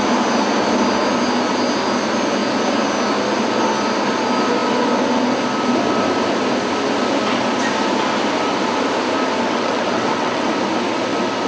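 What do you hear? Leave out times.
Steady background noise of a large machine-assembly hall: an even, hiss-like hum with a few faint steady tones running through it.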